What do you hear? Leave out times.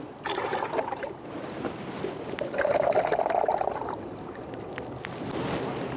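Vinegar being poured into a container of water to make a four-to-one cleaning solution: three separate pours.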